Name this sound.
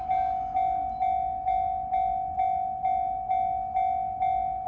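crossing bell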